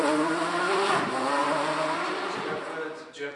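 Peugeot 206 rally car's Cosworth V6 engine pulling hard, its pitch rising steadily as it accelerates away and fades.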